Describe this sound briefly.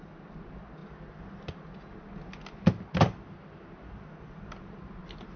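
A few sharp clicks and knocks from hand tools and wires being handled in a plastic pump enclosure.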